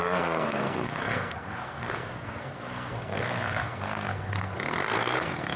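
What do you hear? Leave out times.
Dirt bike engine revving hard on a steep hill climb.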